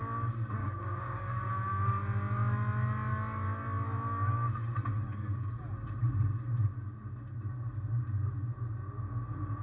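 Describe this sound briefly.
Subaru WRX STI rally car's turbocharged flat-four engine pulling hard up the hill, its revs climbing and falling again and again as it shifts up through the gears, over a steady drone.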